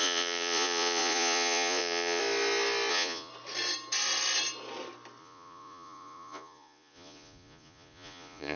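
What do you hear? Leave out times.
Benchtop power saw running and cutting through a thin brick slice.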